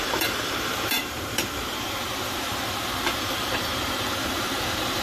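Sharp clinks and knocks of hard kitchenware as the opened electric pressure cooker and its lid are handled: about five in the first two seconds and a fainter one later, over a steady background hum.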